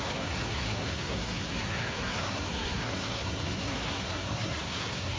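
Water from an indoor fountain streaming and splashing steadily.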